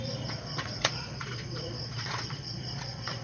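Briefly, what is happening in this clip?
Crickets chirping steadily, with two sharp knocks.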